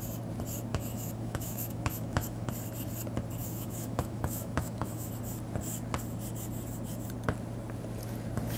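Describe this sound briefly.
Chalk on a chalkboard, faintly tapping and scratching as words are written, with irregular sharp clicks as each stroke lands. A low steady hum runs underneath.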